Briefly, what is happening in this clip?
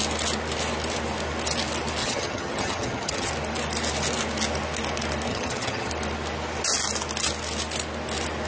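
Small clicks, taps and rustling of jewelry being handled.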